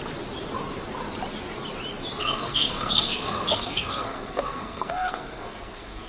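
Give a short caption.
Birds chirping in short, repeated, arching calls over a steady outdoor hiss, with a few faint clicks.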